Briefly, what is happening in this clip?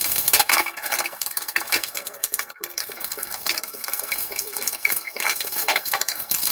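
Dishes being washed at a kitchen sink: metal pots, plates and cutlery clattering and knocking against each other again and again, with tap water running.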